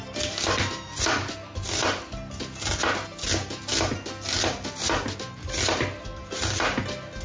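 Chef's knife chopping an onion on a wooden cutting board, each cut ending in a sharp knock of the blade on the wood, about once a second.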